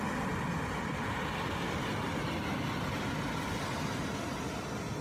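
Steady rushing beach ambience, an even continuous noise with no distinct events, easing slightly near the end.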